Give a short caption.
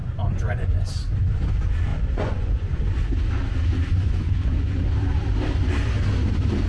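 Steady low rumble of a moving sleeper train, heard from inside the carriage.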